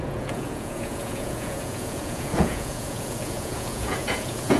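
Butter melting in hot oil and chicken drippings in a stainless-steel pan, sizzling with a steady hiss. Two sharp clicks come through it, one about halfway through and one near the end.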